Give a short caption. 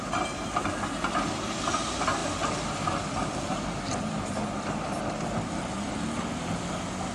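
HTM articulated trams running over street track through a curved junction, wheels clattering on the rails, with the noise of city traffic.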